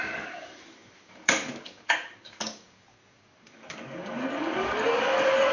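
A few sharp knocks, then the SC2 mini lathe's spindle motor starts about four seconds in, its whine rising in pitch as it comes up to speed and then running steadily.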